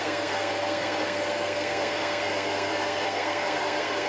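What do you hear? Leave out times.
Electrolux UltraFlex bagless canister vacuum cleaner running at full power with air drawn through its cyclone and out an airflow meter on the hose: a steady motor whine over rushing air.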